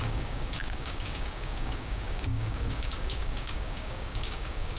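A handful of scattered keystrokes on a computer keyboard, typing a web address, over a steady low hum.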